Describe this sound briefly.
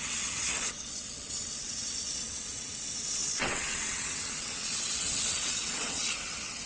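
Pressurised R410A refrigerant hissing out of the open end of a split air conditioner's small liquid pipe while the line is flushed: a loud high hiss that surges and drops several times as a fingertip over the pipe end is held and released. The flushing is meant to clear the small pipe, which was not getting cold.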